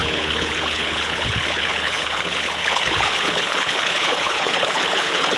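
Shallow stream rushing over rocks, a steady wash of flowing water that grows a little louder about three seconds in.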